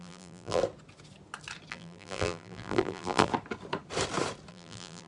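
Packaging being handled, giving several short, irregular rustles.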